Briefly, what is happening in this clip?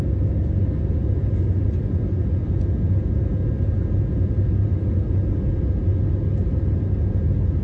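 Airbus A320-family airliner's jet engines and airflow heard from inside the cabin during the climb: a steady, loud low rumble with a few faint steady whining tones above it.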